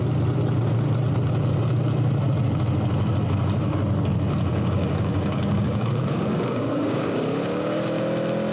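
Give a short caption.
Gasser drag race car engines at high revs.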